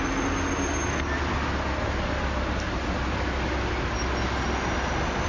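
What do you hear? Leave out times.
Steady road traffic noise on a busy city street: cars and buses running past with a constant low rumble.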